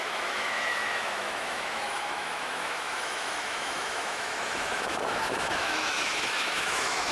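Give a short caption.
City street traffic.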